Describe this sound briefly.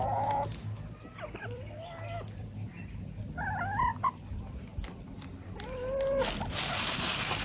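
Chickens clucking in short, rising and falling calls while they peck at greens.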